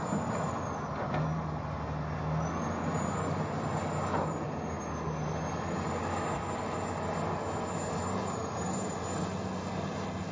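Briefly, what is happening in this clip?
Heavy diesel engines of a Komatsu PC1250 and a Caterpillar 385 hydraulic excavator running steadily under load as they dig and load haul trucks. A thin high whine wavers above the engine noise.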